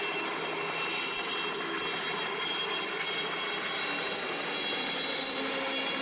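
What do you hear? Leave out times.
Helicopter running steadily, heard from on board: a constant high whine over a broad engine noise, with a lower tone that slowly rises and falls.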